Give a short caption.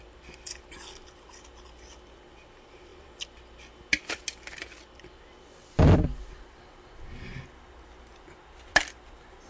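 Close-miked crunching of freezer frost chunks being bitten: a few sharp, widely spaced crunches.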